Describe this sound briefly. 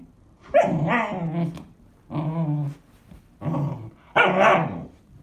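Standard poodle puppy vocalizing in six separate calls.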